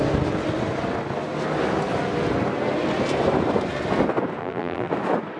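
Superbike racing motorcycle engine at full throttle, its pitch climbing steadily for about four seconds as it accelerates, then giving way to rougher engine and wind noise on the microphone.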